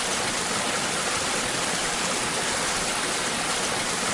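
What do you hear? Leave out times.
Steady rushing of whitewater pouring through an artificial canoe slalom channel.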